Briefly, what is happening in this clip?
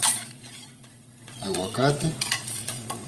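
Metal spoon clinking against a ceramic soup bowl while avocado is spooned into the broth.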